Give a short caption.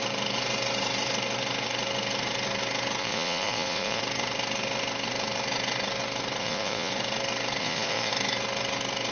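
A steady machine-like drone with a fast, even mechanical rhythm over a constant hum, running without a break.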